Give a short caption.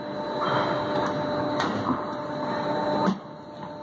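Plastic injection moulding machine running with a steady hum, with clicks and knocks as its sliding safety gate is worked and moulded plastic buckets are handled.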